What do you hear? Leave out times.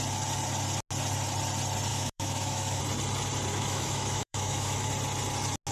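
Stationary hydraulic hay baler's power unit (electric motor, hydraulic pump and oil-cooler fan) running with a steady low hum.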